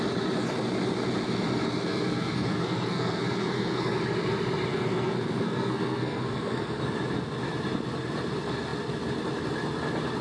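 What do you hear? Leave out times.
B-17 Flying Fortress's four Wright R-1820 Cyclone radial engines running steadily as the bomber taxis on the apron.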